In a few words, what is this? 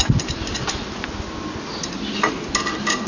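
nut and bolt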